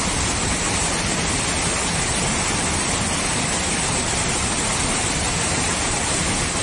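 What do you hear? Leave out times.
Waterfall pouring down a rock face into a shallow pool: a loud, steady rush of falling water that does not change.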